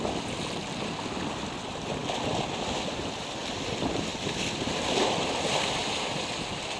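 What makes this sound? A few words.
sea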